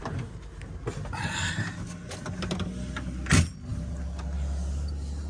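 Truck engine running steadily, heard from inside the cab as a low drone that grows stronger in the second half. Scattered rattles and clicks come from the cab, and there is one loud thump about three seconds in.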